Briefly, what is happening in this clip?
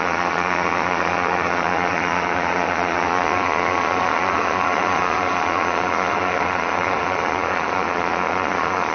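Long-tail boat engine running steadily at cruising speed, with water rushing past the hull.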